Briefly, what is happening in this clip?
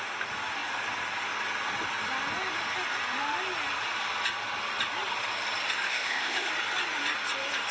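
Heavy diesel trucks running, a steady traffic noise, with people talking in the background.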